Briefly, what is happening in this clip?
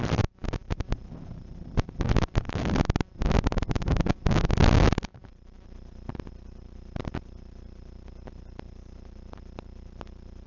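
Rally car at speed on a snowy stage, heard only through a heavily distorting microphone.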